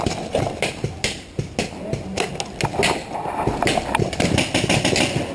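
Paintball markers firing: sharp pops in irregular volleys, coming faster for the last second and a half or so.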